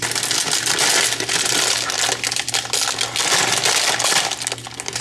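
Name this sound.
dry pasta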